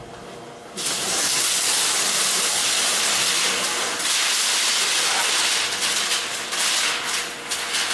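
Spray bottle spraying liquid onto plastic window film in hissing bursts. It starts about a second in, is loudest around the middle and tails off near the end.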